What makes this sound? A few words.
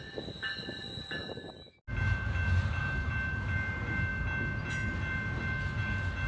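freight train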